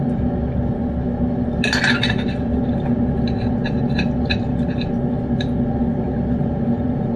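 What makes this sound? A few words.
spoon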